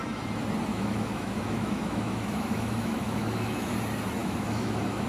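JR East E233-series electric train standing at the platform, its onboard equipment giving a steady low hum.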